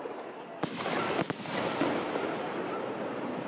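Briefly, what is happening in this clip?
Fireworks going off.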